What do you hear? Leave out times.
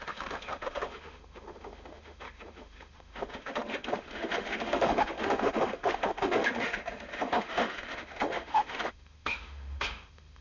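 Metal tools striking rock, with stones clattering in a rock tunnel.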